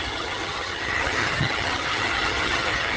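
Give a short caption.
Hand-held hair dryer blowing steadily.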